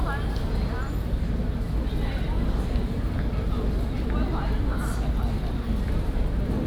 小小福, National Taiwan University - At the university
At the university, Bicycle sound, Footsteps
Taipei City, Taiwan